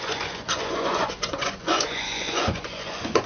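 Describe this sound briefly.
Toy packaging being handled: cardboard and plastic rustling with scattered short clicks and knocks as a figure is worked free of its box.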